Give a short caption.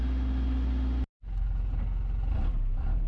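Truck engine running steadily.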